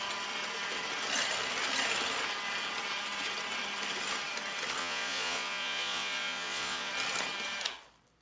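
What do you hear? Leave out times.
Electric hand mixer whipping egg whites and sugar into meringue.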